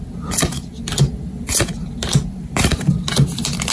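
Yu-Gi-Oh trading cards flipped one by one, a crisp click as each card slides off the stack, a little under two a second, with busier card handling near the end.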